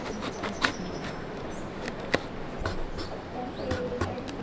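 Curved knife shaving the green rind off a breadfruit: a string of short, crisp cutting and scraping sounds at an irregular pace, with birds calling faintly behind.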